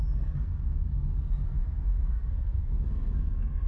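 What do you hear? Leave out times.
A car driving on city streets: a steady low rumble of engine and road noise.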